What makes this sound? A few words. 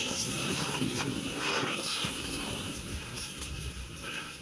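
freight train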